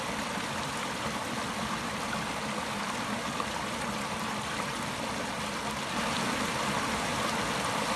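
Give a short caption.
A small stream cascading over mossy boulders into a pool: a steady rush of splashing, churning water.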